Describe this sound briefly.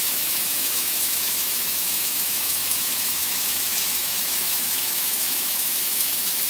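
Heavy rain pouring down steadily onto a waterlogged lawn, sidewalk and street: an even, dense hiss with scattered sharper drop hits.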